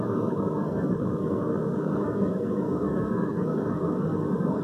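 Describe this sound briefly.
A steady low machine drone, like a motor running, holding an even level throughout with no change.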